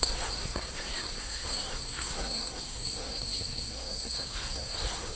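Steady, high-pitched trilling of crickets and other autumn insects, with a few soft footsteps on a leaf-strewn dirt trail. The steps grow a little louder near the end.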